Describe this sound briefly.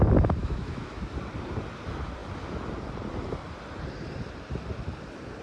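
Ocean surf breaking and washing up a sandy beach, under steady wind rushing over the microphone.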